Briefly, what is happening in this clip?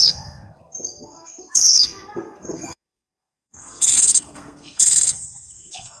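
Caged female white-eye (pleci) in breeding condition giving its ngalas call.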